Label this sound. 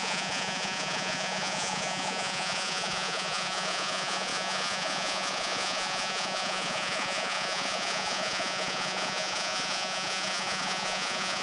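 car wind noise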